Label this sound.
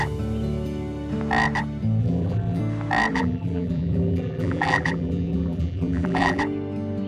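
frog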